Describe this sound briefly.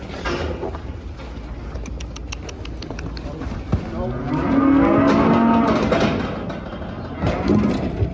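One of the cattle mooing.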